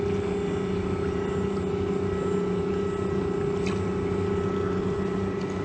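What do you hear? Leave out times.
Small electric thruster motor on a kayak running steadily: a constant hum with a few fixed tones, unchanging in speed.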